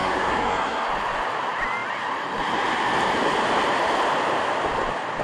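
Small Black Sea waves breaking and washing up a pebble beach, a steady loud surf noise that eases slightly and swells again midway, with wind buffeting the microphone.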